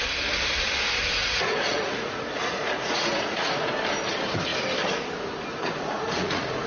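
Assembly-line factory noise: a steady hiss with several sharp metallic clanks and knocks, the rattle of a metal parts trolley loaded with a transmission being wheeled across the floor.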